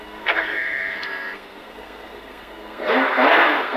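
Porsche 911 GT3 (997) rally car's flat-six idling, heard from inside the cabin, with a click and a brief high tone about half a second in. In the last second the engine revs up hard for the launch from the stage start.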